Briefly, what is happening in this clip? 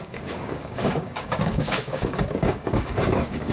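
A French bulldog shoving and tossing a small cardboard box about on a carpeted floor.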